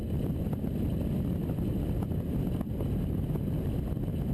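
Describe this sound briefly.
Airflow rushing over a hang glider's keel-mounted camera in flight: a loud, steady, low wind rumble on the microphone.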